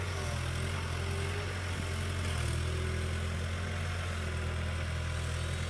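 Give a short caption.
Caterpillar skid-steer loader's diesel engine running hard while it works dirt on a steep slope.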